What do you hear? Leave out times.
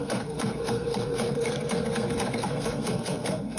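Electric sewing machine stitching steadily, a fast even run of needle strikes over a steady motor hum, sewing binding through the thick layers of a quilted oven mitt.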